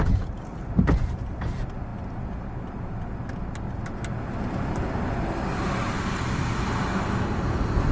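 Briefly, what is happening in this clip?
Car stopped at traffic lights with its engine idling under steady road-traffic rumble.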